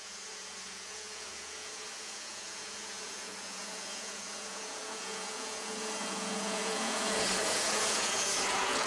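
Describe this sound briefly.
HO scale model train running fast past close by.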